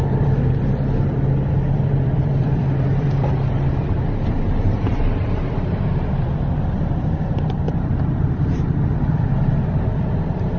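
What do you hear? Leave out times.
MAN TGS 24.440's 12.4-litre six-cylinder Euro 5 diesel idling with a steady low hum.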